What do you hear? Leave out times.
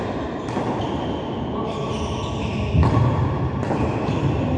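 Badminton rally.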